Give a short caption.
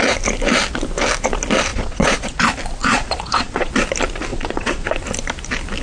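Close-miked crunching and chewing of crisp deep-fried shrimp toast (menbosha): many sharp crisp bites and chews throughout.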